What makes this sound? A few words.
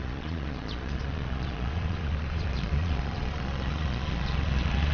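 motorbike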